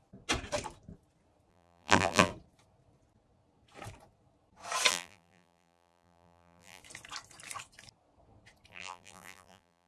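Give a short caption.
Ingredients being added by hand to a stainless steel stockpot of water: a series of short, separate knocks, rustles and plops.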